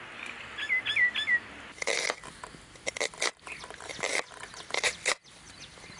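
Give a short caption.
A small bird chirps a few short calls.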